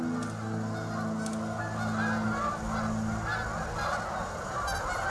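A flock of geese flying over, honking repeatedly with many overlapping calls. Low held tones sound underneath and fade out about three and a half seconds in.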